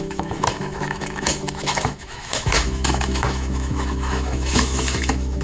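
Small cardboard toy box being torn open by hand: the paperboard tab ripping and the flaps and contents crinkling, with a string of sharp snaps and clicks, the loudest about halfway through.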